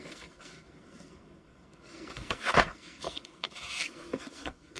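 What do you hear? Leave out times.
Cardstock panels of a paper explosion box being handled and unfolded: quiet paper rubbing and rustling with a few light taps.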